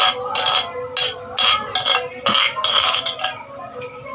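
Metal spoon scraping and clinking against the inside of a large earthenware bowl in quick repeated strokes as chutney is scooped out, thinning out near the end.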